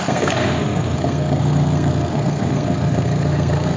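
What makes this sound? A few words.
tractor engine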